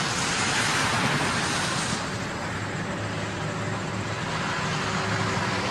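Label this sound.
road traffic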